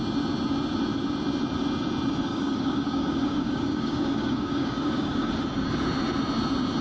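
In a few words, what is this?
diesel heater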